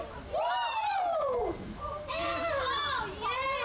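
Children's voices calling out excitedly and overlapping, with a high-pitched squeal about a second in.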